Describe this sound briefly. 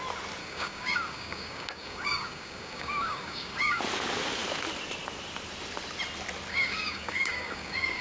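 Birds calling with many short, repeated chirps.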